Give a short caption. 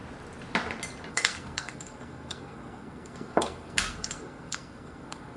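Metal spoons clinking and scraping against small glass bowls and plates as food is scooped up, in scattered short clinks.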